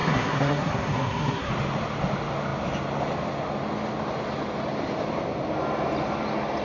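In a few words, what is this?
electric train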